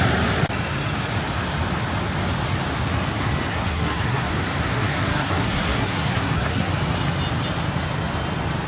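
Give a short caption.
Street traffic: a steady wash of passing vehicles with engine hum.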